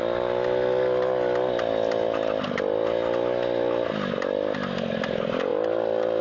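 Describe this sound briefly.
Motorcycle engine heard from the rider's seat while riding off-road.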